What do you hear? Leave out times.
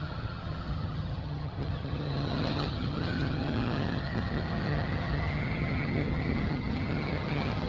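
BMW F800GS parallel-twin engine running under way through an open exhaust pipe.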